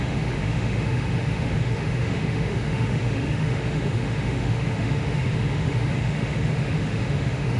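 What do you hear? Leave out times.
John Deere CP690 cotton picker running steadily while picking cotton: a constant heavy engine rumble with no change in speed.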